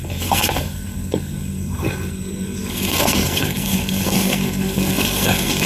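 A few scattered knocks and clatters of split coconut halves being picked up and handled while copra is being made, the loudest just past halfway, over a steady low hum.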